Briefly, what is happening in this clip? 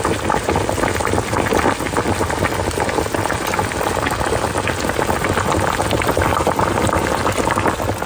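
A pot of beef short ribs simmering in broth, bubbling and popping steadily.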